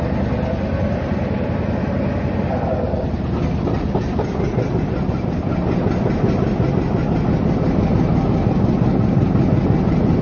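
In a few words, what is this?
tractor engine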